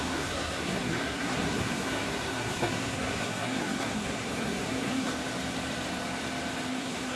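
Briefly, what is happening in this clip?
2005 Toyota Corolla's 1.8-litre VVT-i 16-valve four-cylinder engine idling steadily, heard from outside the car.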